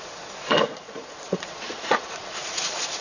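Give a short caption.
Wooden beehive boxes knocking against concrete blocks and each other as they are set down and stacked.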